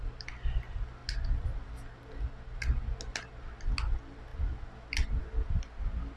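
Irregular sharp plastic clicks and dull handling bumps as the arms of a Feiyu Tech Vlog Pocket handheld gimbal are turned by hand.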